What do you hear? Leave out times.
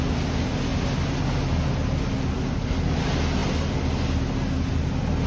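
Orange-flag Chao Phraya Express river boat under way: its engine drones steadily beneath the rush of water and wind.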